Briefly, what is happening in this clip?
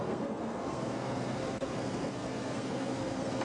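Steady roadside noise of passing highway traffic with the low hum of an idling vehicle engine.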